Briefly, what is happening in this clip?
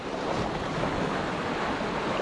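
Sea waves surging and washing over low rock ledges in a steady rush of surf, with wind buffeting the microphone.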